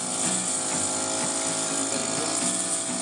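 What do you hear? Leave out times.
Matsumoto MBC-300 brush cutter's engine running at high speed as its blade cuts grass. It makes a steady whine that sags briefly a few times.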